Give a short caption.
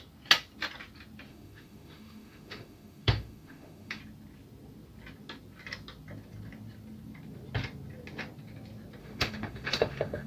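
Plastic clicks, taps and knocks from a Kyocera DK-150/DK-170 printer drum unit as its parts are handled and fitted together, scattered irregularly.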